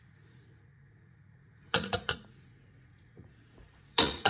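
Metal potato masher knocking against a stainless-steel saucepan: a quick run of three or four sharp clinks about two seconds in and another run near the end, over a low steady hum.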